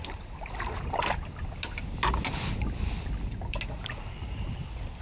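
Low rumble of wind on the microphone and water moving against a small drifting fishing boat, broken by several sharp clicks and knocks of handled gear, the loudest a little over one and a half seconds in.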